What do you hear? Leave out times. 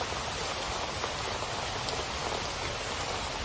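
Heavy rain splashing into standing water pooled on a flat surface: a steady, dense hiss of countless small drop impacts.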